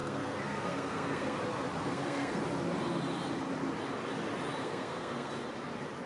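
Steady road traffic noise with a low engine hum, and one short knock near the end.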